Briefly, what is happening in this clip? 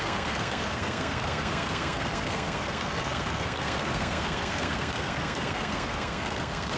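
Rain falling on sheet metal, a dense, steady patter with no let-up.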